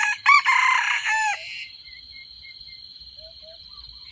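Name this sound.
rooster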